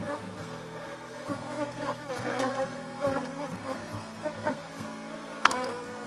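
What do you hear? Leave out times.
Honeybees buzzing in a steady, busy hum around an open-air hive, single bees droning louder as they fly past.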